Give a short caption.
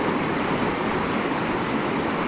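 Steady rush of river rapids, fast shallow water running over ledge rock.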